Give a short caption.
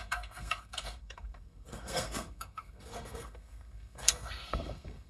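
Hand tools and metal parts clinking and tapping during engine work on a freshly painted engine block.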